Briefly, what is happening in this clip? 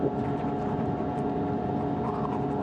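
Steady hum of the International Space Station's cabin fans and equipment, holding several fixed tones, with a few faint scratches of a toothbrush brushing teeth.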